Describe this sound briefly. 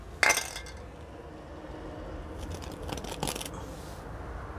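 Aerosol spray paint can being shaken, its mixing ball rattling in quick, even clicks, with a few short hisses of spray.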